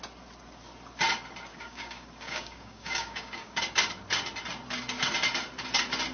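Cast iron skillet being wiped out and shifted by its handle on an electric coil burner, metal scraping and rattling on the coil. A few separate knocks at first, then a dense run of rapid scrapes and clicks from about three seconds in.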